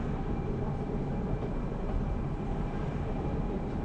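Gornergrat Railway cogwheel train running downhill: a steady rumble with a faint even hum above it.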